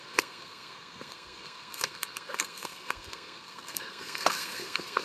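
Footsteps on dry leaf litter and twigs: scattered sharp crackles and snaps, in small clusters about one and a half seconds in and again near four and a half seconds in.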